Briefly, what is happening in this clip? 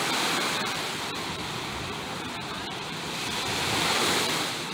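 Small waves breaking and washing up a sandy beach.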